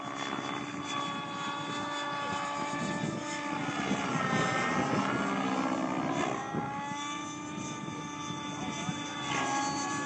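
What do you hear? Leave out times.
Synergy N5 RC helicopter's YS 56 nitro engine, with a Hatori tuned pipe, running steadily in flight along with its rotor. The engine note dips and rises again several times, with louder swells as the helicopter manoeuvres.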